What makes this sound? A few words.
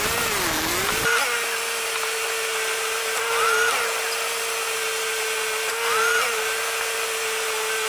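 car engine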